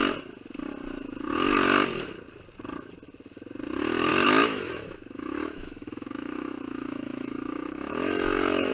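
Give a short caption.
Honda XR250R dirt bike's single-cylinder four-stroke engine revving up and down in repeated throttle bursts while riding off-road.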